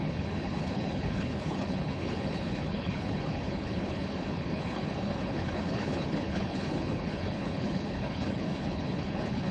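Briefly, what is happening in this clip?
Freight train of covered grain hopper cars rolling past: a steady rumble and clatter of steel wheels on the rails that holds an even level throughout.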